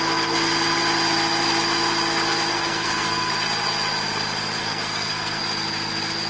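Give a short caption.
Small diesel tractor engine running steadily under load as the tractor, on steel cage wheels, drags a levelling board through flooded paddy mud.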